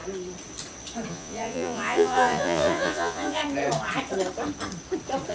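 Indistinct conversation of several people at a shared dinner table, loudest in the middle, with a few sharp clicks of tableware.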